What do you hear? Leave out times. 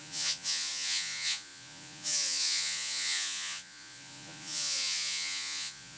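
Bench grinder running, with steel held against the spinning wheel in repeated passes.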